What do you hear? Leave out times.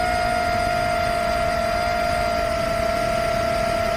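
Brushless motors and propellers of a Rekon 5 FPV quadcopter, heard from its onboard camera, whining steadily in forward cruise.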